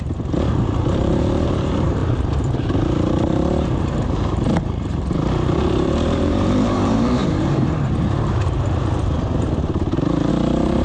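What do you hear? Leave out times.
Honda CRF450 single-cylinder four-stroke dirt bike engine revving up and falling back over and over under hard throttle.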